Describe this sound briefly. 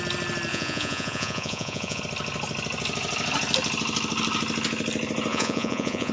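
A small engine running steadily with a rapid, even chugging beat.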